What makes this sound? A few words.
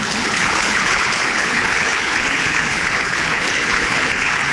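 audience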